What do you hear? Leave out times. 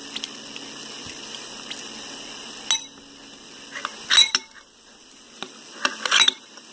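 A thin trickle of water pouring into cornflour in a ceramic bowl.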